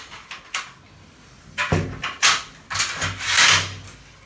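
Metal sliding-door guide rails scraping and rubbing against each other as they are pulled apart by hand, in several short scrapes starting about two seconds in.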